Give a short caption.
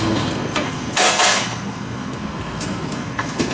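Metal clinks and knocks from hand work under the motorcycle's engine.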